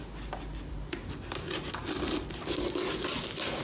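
Scissors cutting through brown paper wrapping on a box, with the paper crinkling: a few scattered clicks at first, then a denser run of cutting and rustling that grows louder over the last two seconds.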